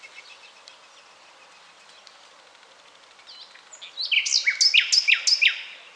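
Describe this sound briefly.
Common nightingale singing.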